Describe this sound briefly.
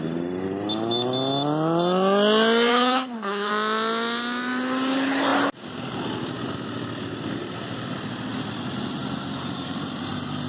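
Sport motorcycle engines at hard throttle.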